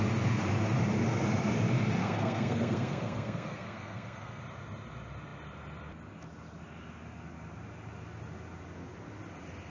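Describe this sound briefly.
Light rail train arriving at a station platform.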